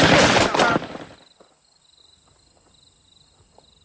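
A loud burst of rapid gunfire, shot after shot, that stops about a second in and leaves near-quiet with a faint steady high tone.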